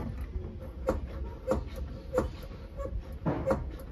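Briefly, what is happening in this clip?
Hand pump of a brake bleeder kit being pumped while flushing brake fluid.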